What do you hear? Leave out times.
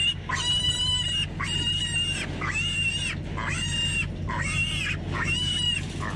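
Feral hog piglets squealing.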